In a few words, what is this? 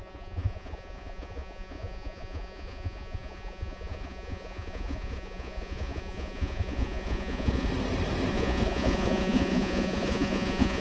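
freight train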